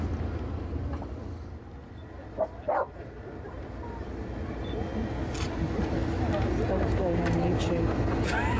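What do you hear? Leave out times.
Outdoor waterfront ambience.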